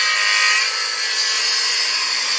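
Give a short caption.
Cordless circular saw running and cutting across a timber board.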